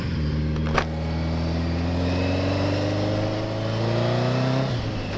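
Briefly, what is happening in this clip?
Kawasaki GTR1000 (Concours) motorcycle's inline-four engine heard from the rider's seat.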